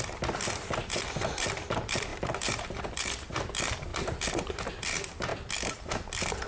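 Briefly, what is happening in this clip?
Socket ratchet clicking rapidly and rhythmically as it backs out the lower mounting bolt of a Hyundai Santa Fe starter motor, a stiff, rusted bolt that needs many turns.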